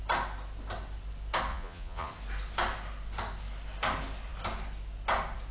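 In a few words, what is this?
clock escapement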